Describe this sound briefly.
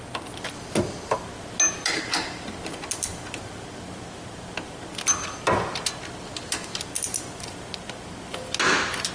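Hand tools working a water pump's bolts down to 78 inch-pounds, as a ratchet and a click-type torque wrench are used. The sound is irregular sharp clicks and metal clinks, some single and some in small clusters.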